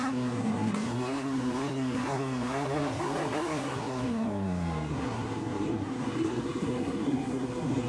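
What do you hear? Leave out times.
Ford Ranger pickup's engine, running again after the truck rolled over, being revved. The revs climb and are blipped up and down several times, drop back to a steady idle.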